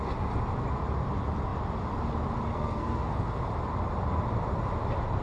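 Steady low rumble of street traffic.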